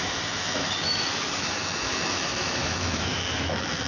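Small DC motor spinning a plastic propeller on a homemade matchbox toy helicopter: a steady whir of motor and blade air with a faint high whine, a low hum growing slightly about three seconds in.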